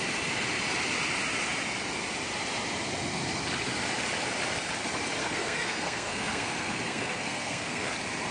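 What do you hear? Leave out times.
Small waves breaking and washing up a sandy beach: a steady surf wash that swells gently as each wave comes in.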